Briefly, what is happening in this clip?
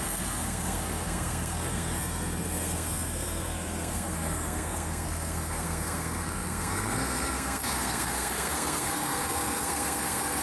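FMWORLD Ruilong combine harvester's diesel engine running steadily under load, with the threshing and conveying machinery adding a broad mechanical din.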